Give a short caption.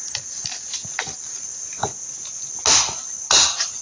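Wood being chopped or struck by hand: about ten sharp knocks in irregular groups.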